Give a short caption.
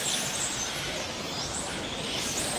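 Electric 1/10-scale front-wheel-drive RC touring cars, Serpent X20 FWD among them, racing past: repeated high motor whines rising and falling in pitch as the cars accelerate and brake through the corners, over a steady hiss.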